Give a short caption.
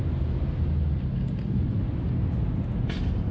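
Steady low rumble of outdoor background noise, wind on the action camera's microphone and city traffic.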